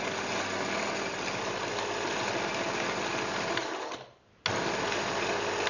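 Cheap unbranded electric burr coffee grinder running and grinding coffee beans into a cup. The grinding is smooth, without the 'grrrr' of burrs scraping, the sign that the recalibrated burrs are set fine but not touching. The sound cuts out for about half a second a little past four seconds in, then resumes.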